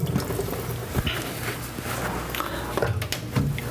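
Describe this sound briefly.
Kitchen tap running into the sink while hands are washed under it after handling raw chicken, with scattered light knocks.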